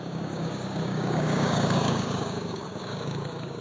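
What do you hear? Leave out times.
Single-cylinder engine of an EHS-built Honda TRX700XX sport quad, freshly dyno-tuned, accelerating as it comes closer, its pitch climbing and dropping back at each of two gear changes.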